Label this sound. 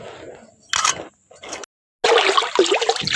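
pouring water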